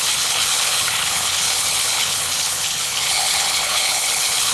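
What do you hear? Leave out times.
Water jets spraying and splashing onto a conformal-coated 120mm computer fan during an IP55 water-jet test: a steady hiss of spray that holds at an even level throughout.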